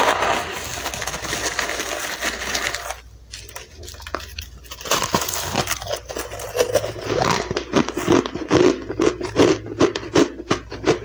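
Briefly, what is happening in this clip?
A metal spoon scrapes and scoops through a tray of powdery, crushed refrozen ice.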